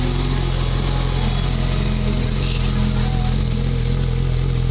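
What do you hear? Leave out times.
Sport motorcycle engine idling steadily with an even low drone.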